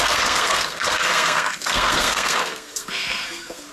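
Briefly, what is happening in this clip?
Hands swishing and rubbing dried food pieces in a basin of water, washing the dust off them, in uneven sloshing surges.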